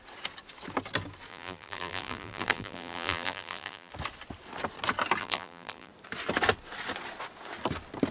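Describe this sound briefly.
Irregular rustling and crackling from handling.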